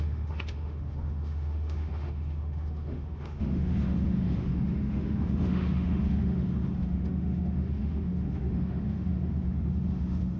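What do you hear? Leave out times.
Steady low hum and wind noise of a fishing kayak out on open water.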